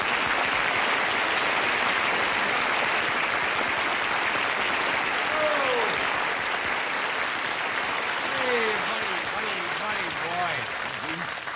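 Studio audience applauding steadily, with a few voices calling out over it in the second half.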